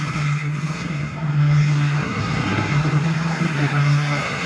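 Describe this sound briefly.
Demolition derby van's engine running while the van sits still, heard from inside the van as a loud low rumble that wavers unevenly.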